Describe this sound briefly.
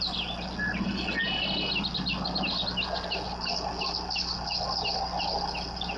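Small songbirds chirping and singing.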